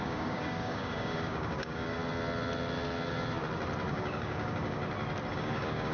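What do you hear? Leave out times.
Traffic going past on a road.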